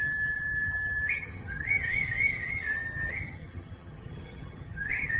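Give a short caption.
Cockatiel whistling three long, steady notes, each opening with a quick upward slide.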